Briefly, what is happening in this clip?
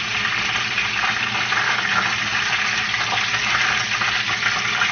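Chicken breasts frying in hot oil in a pan, giving a steady sizzle.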